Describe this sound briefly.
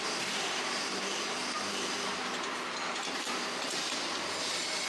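Metal clinks, knocks and scraping as hands work the clamps and fittings on the stainless-steel lid of a lab-scale process kettle, over a steady machine hum.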